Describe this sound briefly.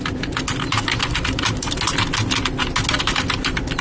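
Computer keyboard being typed on continuously, a rapid stream of key clicks with a few brief pauses.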